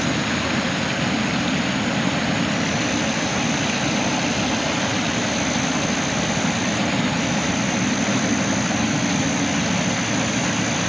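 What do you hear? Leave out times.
Steady outdoor background noise.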